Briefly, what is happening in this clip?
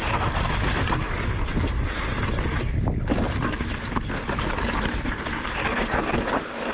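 Mountain bike riding fast down a dirt trail: a steady rush of wind on the microphone and tyre noise over dirt, with frequent knocks and rattles as the bike hits bumps and rocks.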